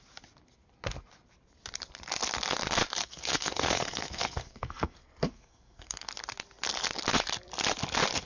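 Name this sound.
card pack wrapper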